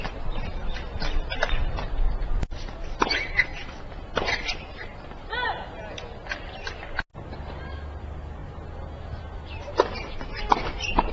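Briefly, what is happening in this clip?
Tennis ball being struck by rackets and bouncing on a hard court during doubles rallies.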